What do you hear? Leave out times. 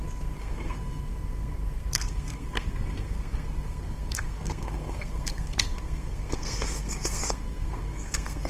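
Close-miked chewing and biting of braised fish pieces, with wet mouth clicks and smacks scattered irregularly.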